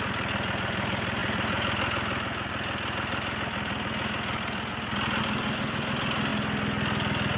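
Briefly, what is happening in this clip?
John Deere 5055E tractor's three-cylinder diesel engine idling steadily.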